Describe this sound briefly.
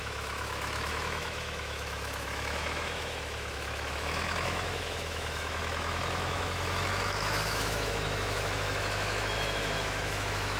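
Nuffield diesel tractor engine running.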